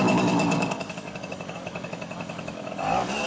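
Mid-1960s Crescent moped's two-speed Sachs two-stroke engine running and being revved. It eases off about a second in and is revved up again about three seconds in.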